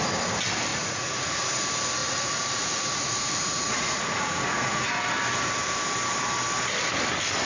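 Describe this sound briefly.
Induction-furnace melt shop running with a dust collector: a constant high whine and a steady rushing hiss.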